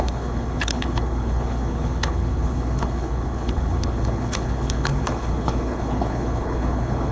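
Handling noise of a handheld camera: about a dozen small, sharp clicks and taps at irregular intervals over a steady low hum.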